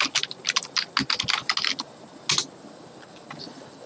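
Typing on a computer keyboard: a quick run of keystrokes for about two seconds, then one louder click about two and a half seconds in.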